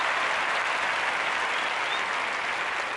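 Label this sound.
crowd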